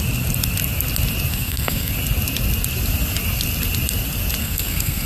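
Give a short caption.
Wood fire crackling.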